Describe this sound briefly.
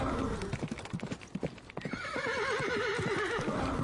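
Horse and chariot: rapid hoofbeats run throughout.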